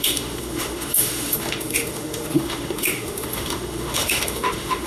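Snow crab leg shells cracking and clicking as they are broken and picked apart by hand, an irregular series of sharp snaps about once or twice a second, with some chewing, over a low steady room hum.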